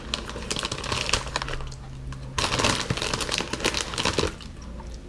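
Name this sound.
snack bag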